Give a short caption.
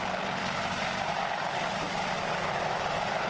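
AgustaWestland Apache AH Mk.1 attack helicopter lifting off and flying low nearby. Its twin RTM322 turboshaft engines and rotors make a loud, steady noise throughout.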